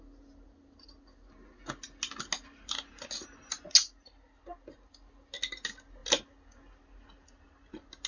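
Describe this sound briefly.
Irregular light clicks and taps of a steel ruler and small parts against 3D-printed plastic as a small coil spring is worked into place.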